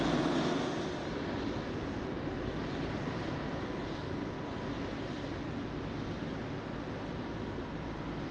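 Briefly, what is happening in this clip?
Boeing 777-300's Rolls-Royce Trent jet engines running at taxi power as the airliner rolls along the taxiway: a steady rush with a faint thin whine.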